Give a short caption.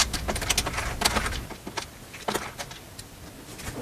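Torx screws being undone with a small screwdriver on a Beosound 9000 CD player's casing: scattered quiet clicks and scrapes of the driver and screws, with a few sharper clicks spread through.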